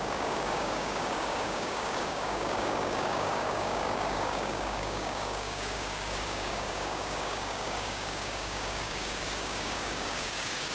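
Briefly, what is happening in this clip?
A steady rushing hiss with a faint low hum on the audio of an FPV model airplane in flight.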